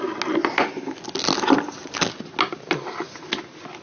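Handling noise close to the microphone: a plastic action figure and its accessories being fumbled with, giving scattered sharp clicks and short bits of crinkling and rustling.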